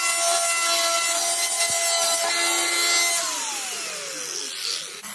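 Angle grinder with a cutting disc cutting through rusted sheet steel at the bottom of a car door, a steady high whine over a harsh grinding hiss, played at double speed. About three and a half seconds in it is switched off and the whine falls away as the disc spins down.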